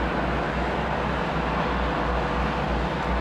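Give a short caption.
Steady jet aircraft noise from an Airbus A321 on pushback: a continuous hum and whine with a faint steady tone, over a low rumble that pulses unevenly.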